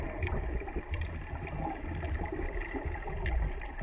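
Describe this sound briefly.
Muffled water noise picked up by a camera held underwater while snorkeling: a steady low rumble with gurgling and a few faint clicks.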